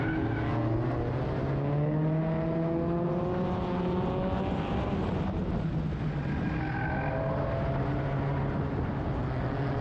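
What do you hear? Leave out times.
Four-cylinder figure-8 race car engine running hard at close range, a steady drone with pitch climbing again and again as it accelerates and falling as it lifts. The engines of the surrounding pack of cars run along with it.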